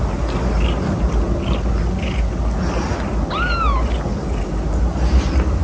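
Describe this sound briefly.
Newborn kitten meowing.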